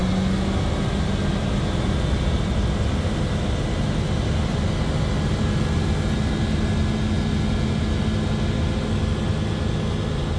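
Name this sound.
truck engine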